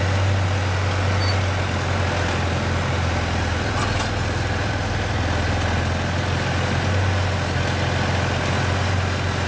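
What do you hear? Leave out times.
John Deere tractor's diesel engine running steadily while the tractor pulls a seed drill at slow speed, a low even drone.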